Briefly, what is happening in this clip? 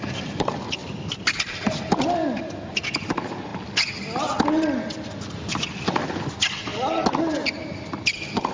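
Tennis rally on a hard court: repeated sharp pops of racket strings striking the ball and the ball bouncing.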